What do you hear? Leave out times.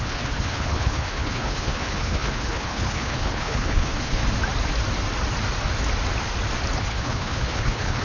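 Steady rain with low rolls of thunder.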